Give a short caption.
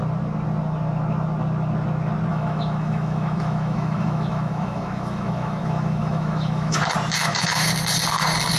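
Arc welding steel channel legs onto a steel tank.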